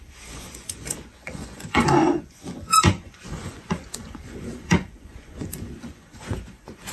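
Clothes hangers knocking and clicking as hanging clothes are pushed through, with a few sharper clacks about two, three and five seconds in.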